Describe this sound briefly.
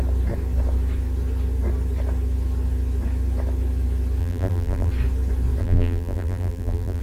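Steady low background hum with a faint buzz, with scattered faint clicks and taps over it.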